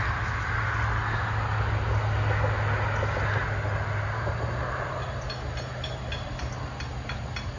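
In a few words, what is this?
distant vehicle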